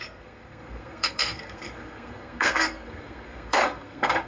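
A handful of sharp clinks and knocks of a glass jar and kitchenware against a surgical-steel pot as ghee goes in, the loudest near the end.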